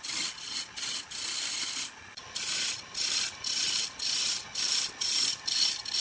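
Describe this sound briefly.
Lathe chisel cutting into a spinning wooden blank: a rasping scrape that comes in quick regular pulses. It breaks off briefly a few times as the tool leaves the wood.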